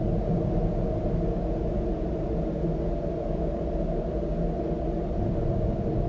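Dark ambient drone: a deep, steady rumbling wash with several low tones held underneath it, unchanging throughout.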